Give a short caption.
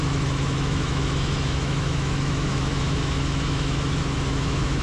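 Helicopter in flight, a constant loud mechanical drone with two steady low hums and no change in level.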